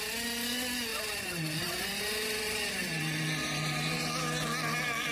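Engines of radio-controlled racing boats running at high revs. Their pitch dips about a second in, then rises again, and the sound turns sharper near the end as a boat passes close.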